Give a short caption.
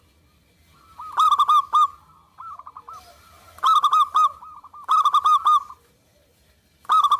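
Local zebra dove (perkutut) singing: repeated clusters of short, clipped coos.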